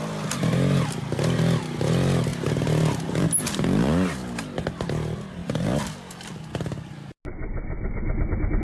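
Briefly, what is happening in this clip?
Trials motorcycle engine revving in quick throttle blips, its pitch rising and falling, with sharp clatter of the bike on rock.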